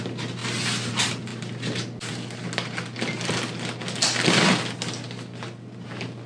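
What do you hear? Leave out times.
Cardboard packing and styrofoam blocks being handled and shifted while unboxing, with plastic wrap rustling.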